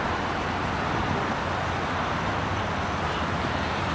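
Steady road traffic noise: a hybrid-electric city bus and cars moving through an intersection. A short knock comes near the end.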